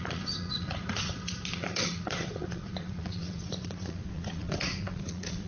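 Sheet of paper being folded and creased by hand: faint rustles and scattered sharp crinkles, the sharpest about two seconds in and again near the end, over a low steady hum.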